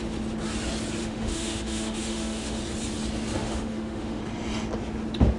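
Paper towel rubbing and wiping around a sink drain's basket strainer, scrubbing off excess silicone in a run of uneven strokes. A single short knock sounds near the end.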